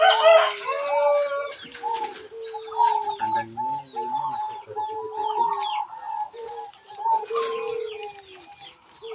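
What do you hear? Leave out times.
Many zebra doves (perkutut) cooing in the aviary: a steady run of short, repeated coos overlapping from several birds.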